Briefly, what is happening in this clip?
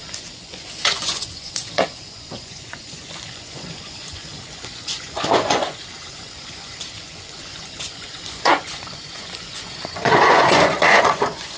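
Water from a garden hose splashing onto plastic motorbike body panels as they are washed, in irregular bursts with short knocks of the panels being handled.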